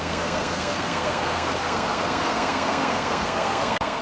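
Steady city street noise, an even hiss of traffic, with a low engine hum in the first couple of seconds.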